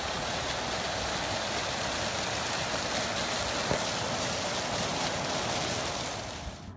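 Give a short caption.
Small ground-level fountain jets spurting up between pebbles, making a steady rushing splash of water.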